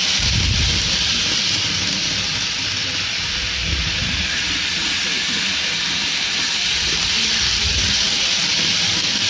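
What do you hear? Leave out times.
Model 485 series 1500 train running around an oval of model track: a steady hissing whirr of its motor and wheels on the rails, swelling and fading as it circles.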